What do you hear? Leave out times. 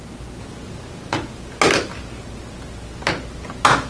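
Plastic retaining clips of an HP Chromebook G4 Education Edition's keyboard bezel clicking as a metal spudger pries the bezel edge upward, releasing the clips one by one. Sharp single clicks at irregular intervals, about two dozen, some in quick pairs.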